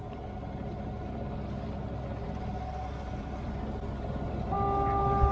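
Sailboat's inboard engine running steadily under way, with water rushing past the hull. About four and a half seconds in, a steady horn-like tone starts and holds.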